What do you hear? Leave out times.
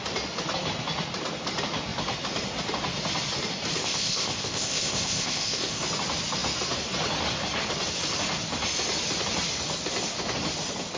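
A JR Freight container train passing close by, headed by an EF210 electric locomotive.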